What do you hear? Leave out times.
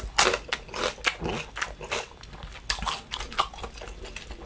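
Close-miked eating of spicy braised seafood: wet, chewy mouth sounds from octopus, broken by many short crunches from biting into a fresh green chili pepper.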